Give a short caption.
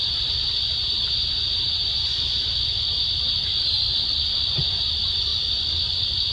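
Forest insects droning in a continuous high-pitched chorus, with a few brief bird chirps here and there and a low rumble underneath.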